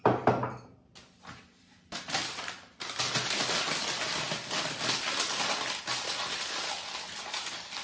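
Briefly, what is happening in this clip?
Sheets of packing paper rustling as ceramic mugs are wrapped, in long stretches with short pauses.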